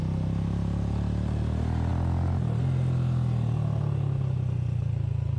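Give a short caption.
Motorcycle engine running under way, heard from the rider's seat, its pitch rising as it accelerates and dropping back several times over.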